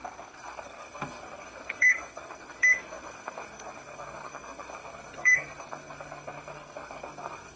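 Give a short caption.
Zojirushi BB-HAC10 bread maker's control panel beeping as its buttons are pressed.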